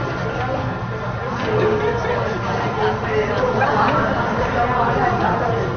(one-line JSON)
{"title": "Brasília, DF, Brasil - 6º Encontro Arteduca", "date": "2012-07-26 09:00:00", "description": "Encontro acadêmico do Arteduca/UnB", "latitude": "-15.81", "longitude": "-47.90", "altitude": "1112", "timezone": "America/Sao_Paulo"}